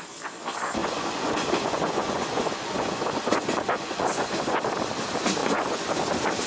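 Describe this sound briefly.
Diesel railcar running along the track, heard from its open-air deck: a steady rush of wheels on rail and passing air.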